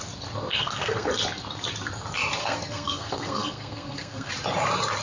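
Wet, irregular smacking and squelching of eating by hand: fingers mashing rice with mutton curry on a banana leaf, and mouths chewing.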